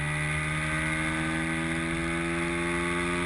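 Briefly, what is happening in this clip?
Racing motorcycle engine at high revs, heard from the bike itself over a steady rush of wind.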